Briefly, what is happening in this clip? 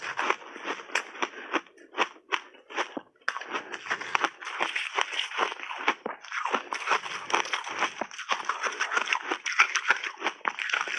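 Close-miked chewing of crunchy frozen passionfruit ice coated in matcha powder: rapid, dense crunching of ice between the teeth.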